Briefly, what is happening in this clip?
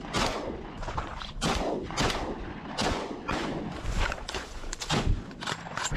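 Shotguns firing a rapid volley of about ten shots, uneven in loudness, as snipe flush from the marsh.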